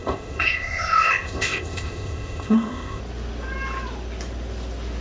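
Domestic cat meowing twice: a high, slightly arching meow about half a second in and a shorter one near the end. A brief low sound about halfway through.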